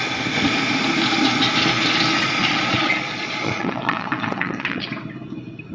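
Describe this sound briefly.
Blue Kohler Darfield urinal flushing from its manual flush valve.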